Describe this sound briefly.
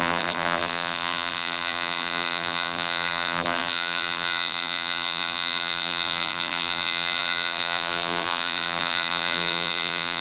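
Wood lathe turning a wooden goblet blank while a hand-held turning tool cuts into the spinning wood: a steady scraping hiss that shifts abruptly in tone several times.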